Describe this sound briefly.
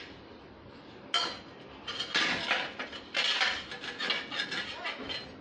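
Irregular metallic clinks and knocks as rungs are pushed and tapped into the drilled holes of aluminium ladder rails and the frame is handled.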